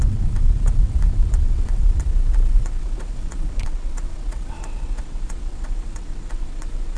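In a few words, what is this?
turn signal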